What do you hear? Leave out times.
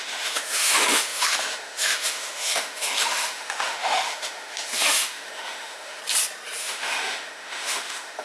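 Cardboard box being opened and its contents handled.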